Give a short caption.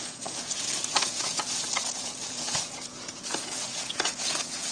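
Plastic wrapping crinkling and rustling as a wrapped kitchen scale is handled and pulled out of its cardboard box.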